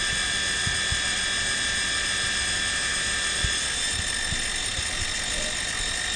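CNC milling machine with a 3/8 inch end mill at about 3,100 RPM cutting a block of metal, a tenth of an inch deep and a quarter inch wide at about 25 inches a minute: a steady high whine over a rough cutting noise, with irregular knocks from the cut and flying chips. The whine shifts slightly in pitch about three and a half seconds in.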